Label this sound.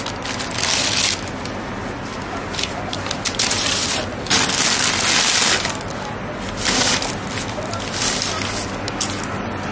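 packing paper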